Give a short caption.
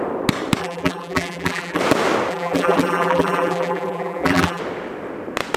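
Megabanger 'Just Sick' 500-gram, 25-shot firework cake firing.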